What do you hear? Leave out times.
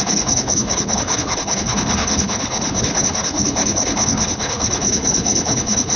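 Colored pencil scratching faintly on paper in quick, even back-and-forth shading strokes.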